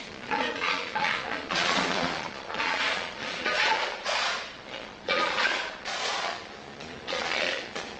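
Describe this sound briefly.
Construction rubble being loaded by hand into a tractor trolley.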